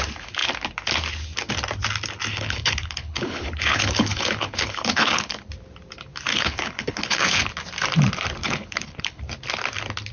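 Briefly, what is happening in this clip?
Clear plastic bag crinkling and rustling in irregular bursts as its sealed edge is pulled open and the bag is handled.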